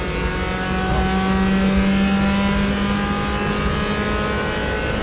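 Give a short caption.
Onboard sound of a B-Spec race car's four-cylinder engine at full throttle, its note climbing steadily.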